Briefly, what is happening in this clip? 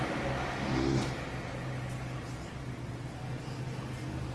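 Street traffic: motor vehicle engines running steadily.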